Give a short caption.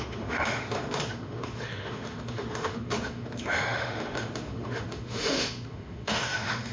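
Metal chopsticks and a spoon clinking and scraping against a metal pot of ramyeon as noodles are stirred and lifted, with close chewing between the clinks.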